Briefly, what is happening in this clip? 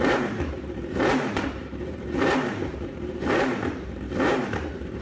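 Yamaha R1 crossplane inline-four with an aftermarket exhaust, first running steadily.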